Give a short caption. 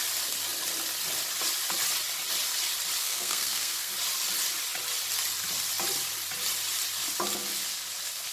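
Chopped onions, green peas and green chillies sizzling in hot oil in a stainless steel kadai, stirred with a wooden spatula that scrapes and knocks against the pan now and then.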